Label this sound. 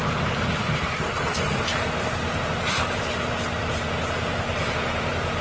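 metal parts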